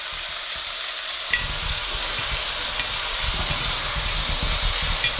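Pigeon halves and onions sizzling as they brown in oil in a cast-iron casserole: a steady frying hiss. About one and a half seconds in, a low rumble and a few faint light clicks join it.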